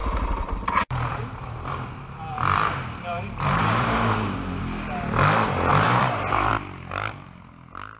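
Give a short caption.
Dirt bike engine running steadily under way on a trail, heard loud and close from the riding bike.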